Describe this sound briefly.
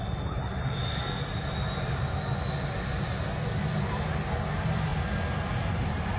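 Jet engine of a jet-powered monster fire truck, spooling up.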